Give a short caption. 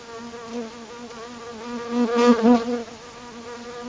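A flying insect buzzing.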